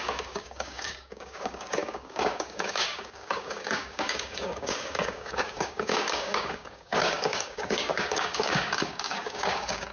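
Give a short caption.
Product packaging being opened and handled by hand.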